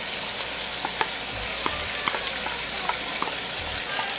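Diced onions and celery sizzling in hot oil in a large aluminium pot with browning sausage and chicken, stirred with a wooden spoon: a steady sizzle with scattered sharp clicks and pops.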